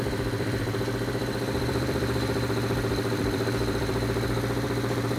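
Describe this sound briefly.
Vintage Honda air-cooled inline-four motorcycle engine running steadily at a fast idle of about 2,000 rpm while its carburetor sync screw is turned to balance the vacuum between cylinders. The carbs are still slightly out of sync.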